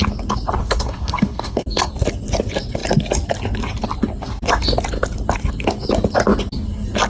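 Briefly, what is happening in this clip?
A dog chewing and eating soft food, noodles taken from a hand and off a plate, with many quick, irregular wet chewing clicks and smacks.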